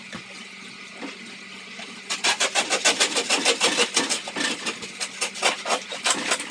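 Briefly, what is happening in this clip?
Aquarium glass scraper scraping hard, crusty coralline algae off the inside of a reef tank's glass, with water splashing around the arm.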